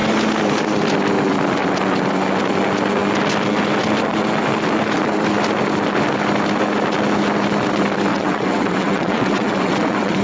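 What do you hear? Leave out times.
Yamaha FZ150's single-cylinder engine running on the road.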